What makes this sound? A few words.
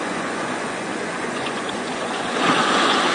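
waves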